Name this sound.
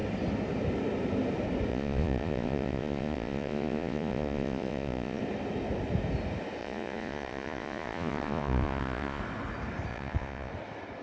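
train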